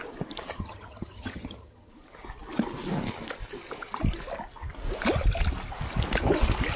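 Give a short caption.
Paddling an inflatable kayak.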